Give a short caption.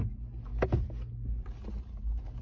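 A car glove box being unlatched and opened, with several short clicks and knocks from the latch, lid and things being handled inside, over a low steady hum.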